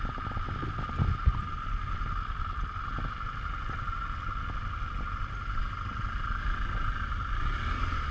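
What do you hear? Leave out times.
BMW R 1200 GS LC's liquid-cooled boxer twin running at low speed on a rough trail descent, a low rumble under a steady high hum.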